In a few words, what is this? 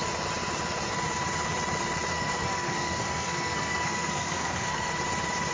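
aircraft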